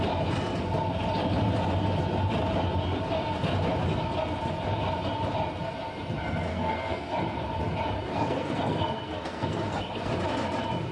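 Running noise of a Sangi Railway Hokusei Line narrow-gauge (762 mm) electric railcar, heard from inside the car: wheels rumbling on the rails with steady whining tones over them.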